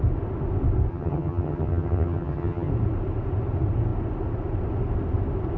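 Steady road and tyre noise heard inside the cabin of a Tesla electric car cruising on wet pavement.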